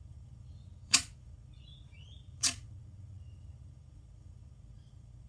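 Two short sharp clicks about a second and a half apart, from the footswitches of a Valeton GP-200LT multi-effects pedal being pressed by hand together, over a faint low hum.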